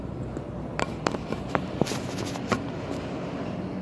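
About half a dozen light clicks and taps in the middle, from someone moving about while holding a phone, over a steady low hum.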